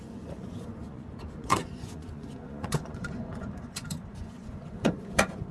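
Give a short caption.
Irregular metallic clicks and knocks of hand tools, a socket wrench on an extension and pliers, against the sheet-metal inner panel of a 2000 Toyota Tacoma's door as the bolts holding the door handle are worked loose.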